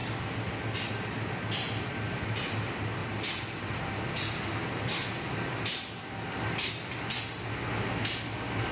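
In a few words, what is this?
diesel locomotive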